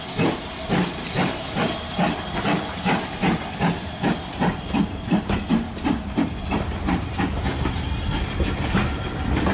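Steam locomotive pulling a train away from a station, its exhaust chuffing in an even beat of about three a second over a steady hiss of steam. Near the end the beats fade and the coaches' wheels rolling over the rails take over.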